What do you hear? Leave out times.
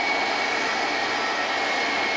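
McDonnell Douglas DC-10 air tanker's jet engines running while taxiing: a steady high whine with several held tones over a deep rumble.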